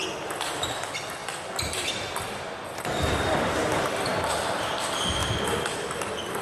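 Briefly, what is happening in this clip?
Table tennis ball struck back and forth in a rally.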